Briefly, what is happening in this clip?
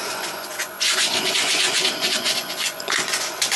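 Small flat metal file scraping and rasping against the edge of a foam winglet, in short groups of quick back-and-forth strokes with brief rests between them.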